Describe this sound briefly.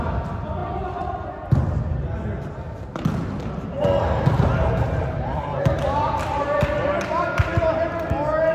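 Volleyball rally in a gym: a few sharp, echoing smacks of hands and forearms on the ball.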